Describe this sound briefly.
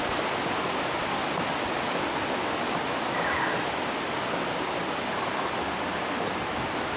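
Steady outdoor background hiss, with a few faint short high chirps and a couple of soft clicks.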